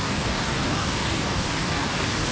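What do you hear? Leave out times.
Ocean surf breaking under steady rain in a storm.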